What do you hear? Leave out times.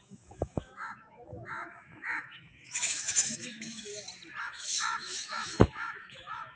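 Crows cawing.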